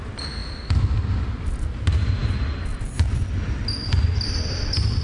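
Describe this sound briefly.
Basketball being dribbled on a hardwood gym floor, a run of dull bounces, with short high squeaks of sneakers on the court over it, in a large echoing sports hall.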